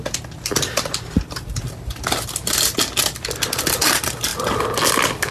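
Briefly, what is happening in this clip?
Foil wrapper of a Bowman baseball card pack being crinkled and torn open by hand.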